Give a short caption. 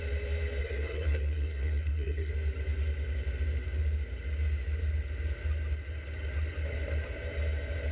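Open-cockpit kit sports car driving at speed on a race circuit: heavy wind buffeting on the microphone over the engine and road noise.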